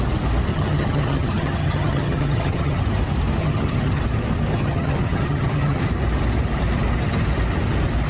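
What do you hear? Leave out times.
Engines of several vintage tractors running steadily in a low rumble as they drive slowly past.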